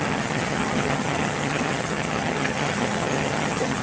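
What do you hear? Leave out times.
River water rushing and splashing over and around rocks in a shallow riffle, a steady even rush.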